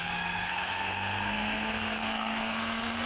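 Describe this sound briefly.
Sport motorcycle's engine heard from an onboard camera with steady wind noise.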